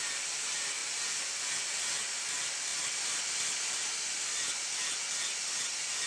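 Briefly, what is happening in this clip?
Angle grinder with an abrasive disc grinding a wooden spoon blank to shape.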